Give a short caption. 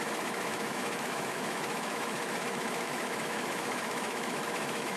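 2007 Nilpeter Rotolabel MO-3300 offset label printing press running at a steady speed, its printed label web feeding over the rollers. It makes an even mechanical running noise with several steady tones in it.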